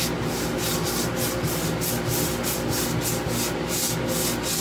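Paintbrush stroking chalk paint across a dresser: faint, even brush strokes, about three or four a second.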